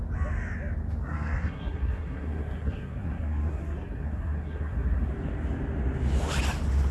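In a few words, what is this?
bird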